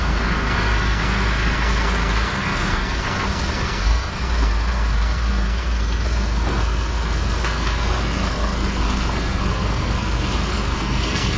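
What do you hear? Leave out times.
Truck engines running close by with a low rumble throughout.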